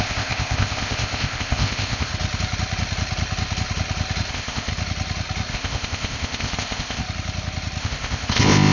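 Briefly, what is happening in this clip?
Ducati Sport 1000's air-cooled 90-degree V-twin running through an AELLA titanium full exhaust system.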